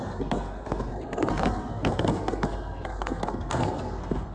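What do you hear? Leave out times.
Fireworks going off in quick succession: a dense run of bangs and crackles.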